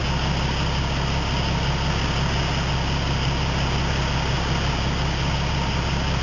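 A 4WD's engine idling steadily, a constant low hum heard from inside the cab, with an even hiss over it.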